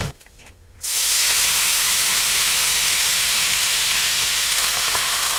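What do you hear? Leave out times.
A single knock.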